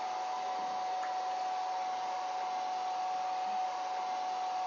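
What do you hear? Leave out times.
Handheld hair dryer switched on.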